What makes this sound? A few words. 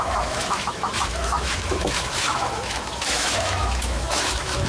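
chicken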